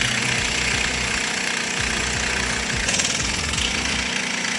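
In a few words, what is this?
impact wrench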